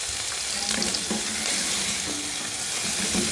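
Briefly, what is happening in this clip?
Bacon, potato wedges and onion sizzling on a steel flat-top griddle as a metal spatula scrapes and turns them.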